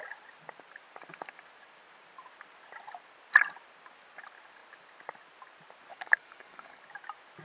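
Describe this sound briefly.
Underwater sound picked up through a diving camera's housing: scattered sharp clicks and crackles.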